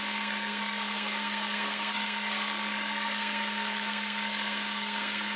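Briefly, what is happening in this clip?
Milling machine running with a steady hum while cutting a helical gear.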